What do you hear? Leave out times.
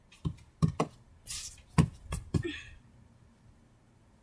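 Toys being handled and set down on a rug.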